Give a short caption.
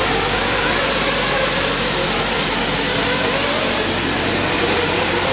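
Several 1/8-scale RC truggies racing on an indoor dirt track: a loud, steady mix of their motors and tyres that goes on without a break. A voice runs in the background.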